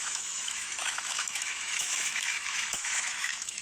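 Plastic toy trains and track pieces being handled and lifted off the track, with small plastic clicks and rattles and one sharper knock about three seconds in.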